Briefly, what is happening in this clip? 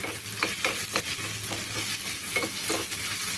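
Chopped onion, tomato and chillies sizzling in hot oil in a non-stick kadai for a dal tadka, stirred with a steel spoon that scrapes and clicks against the pan many times.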